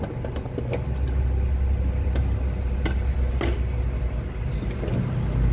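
A couple of sharp metal clicks from locking pliers being set on a blender's motor-shaft drive coupling, over a steady low rumble that lasts throughout.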